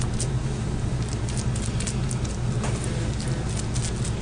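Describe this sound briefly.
Hands packing rice pilaf stuffing into the pocket of a raw chicken breast: soft, sticky squishing and light crackles, over a steady low hum.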